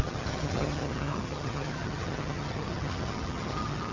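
Busy street-market ambience: a steady low machine hum under an even haze of background noise, with no clear single event.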